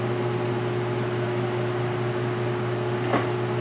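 Steady electric hum of a running pedestal fan's motor, with one short tap a little after three seconds in.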